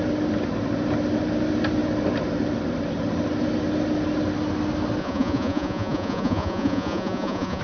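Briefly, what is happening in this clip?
JCB backhoe loader's diesel engine running steadily under load while the backhoe arm digs and lifts.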